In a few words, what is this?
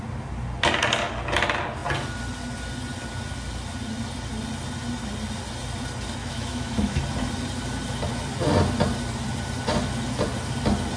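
toothbrush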